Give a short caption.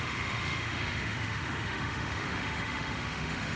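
Steady low rumble of outdoor background noise, fairly constant throughout.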